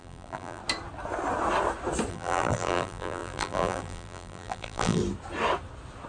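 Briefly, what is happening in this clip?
Handling sounds as a power plug is pulled out of a plastic surge-protector strip and the cord is moved over carpet: scattered sharp clicks and knocks with some rustling.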